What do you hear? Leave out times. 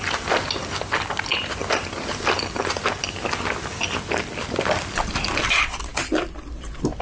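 A person chewing and biting dumplings close to the microphone: a dense run of short wet smacks, clicks and crunches.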